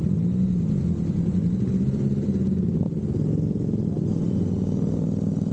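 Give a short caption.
Kawasaki ZX-4RR's 399 cc inline-four engine running under way.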